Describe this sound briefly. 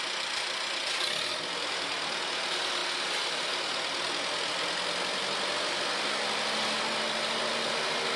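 Allis-Chalmers WD45 tractor's four-cylinder gasoline engine running steadily just after firing up for the first time since its restoration.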